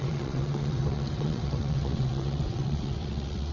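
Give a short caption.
Kubota KX080-4 excavator's diesel engine running steadily under hydraulic load as the machine swings and tracks while carrying a tree root ball in its grapple.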